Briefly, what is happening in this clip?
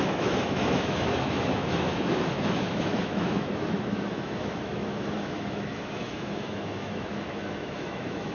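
Freight train's autorack cars rolling past: a steady rumble of steel wheels on the rails.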